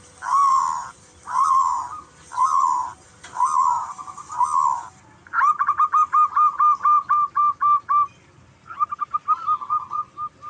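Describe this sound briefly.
Zebra dove (perkutut) cooing.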